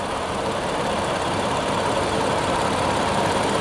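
Steady background noise: an even hiss with a faint low hum, growing slightly louder over the few seconds.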